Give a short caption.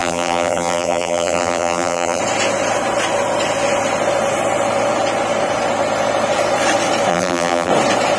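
Diesel engine of a JCB 3DX backhoe loader running steadily under working load as its backhoe digs and swings soil over to a tractor trolley.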